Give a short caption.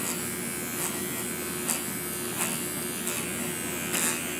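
Vibrating facial roller buzzing steadily as it is rolled over skin covered in a wet face mask.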